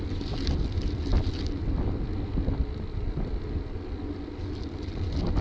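Wind buffeting the microphone of a bicycle-mounted camera while riding on pavement: a steady low rumble with irregular gusty swells.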